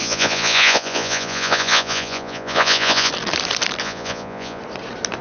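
Foil trading-card pack wrapper crinkling loudly as the pack is ripped open. After about three seconds it turns to quieter handling of the cards, with a few light clicks.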